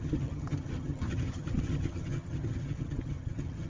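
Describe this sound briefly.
Wind buffeting the camera microphone: a loud, uneven low rumble.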